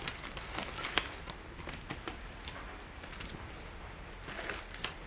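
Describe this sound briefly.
Scattered light clicks and crackles of small objects being handled, over a steady low hum.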